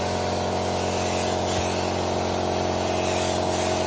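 Gravity-feed spray gun hissing steadily as it sprays finish, over a constant machine hum made of several fixed tones.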